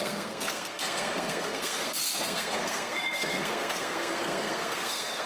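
A workshop full of flywheel-driven mechanical punch presses running: a dense, continuous machine din with irregular sharp strikes from the press strokes.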